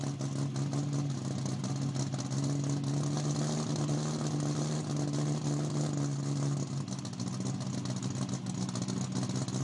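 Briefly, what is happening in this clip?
MkIV Toyota Supra's 2JZ straight-six running loud and steady through a large single-exit exhaust.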